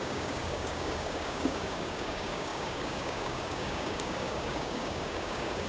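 Steady rush of a river flowing over rocks and through riffles, with one small knock about one and a half seconds in.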